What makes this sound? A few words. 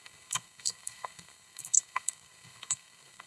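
computer mouse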